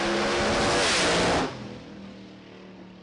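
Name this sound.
race car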